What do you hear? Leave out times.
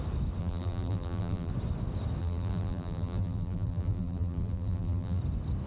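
Wind rushing and buffeting over a roof-mounted camera's microphone, mixed with the tyre and road noise of a car driving along a lane, with a steady high-pitched whine over it.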